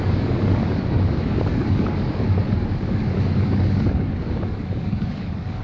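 Wind buffeting the camera microphone during paraglider flight: a loud, steady rumbling roar of airflow that eases a little near the end.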